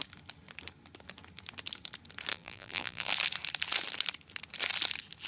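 Clear plastic bag around a foam squishy crinkling and crackling as hands turn and squeeze it, with the crackling heavier about halfway through.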